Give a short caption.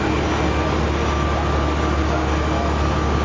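Fire apparatus diesel engines running steadily, a continuous low drone under a dense haze of street noise.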